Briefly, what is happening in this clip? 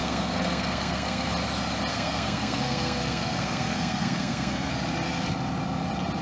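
Detroit Diesel Series 60 11.1-litre six-cylinder diesel engine of a 2001 Terex TA35 haul truck running steadily, with only small shifts in pitch.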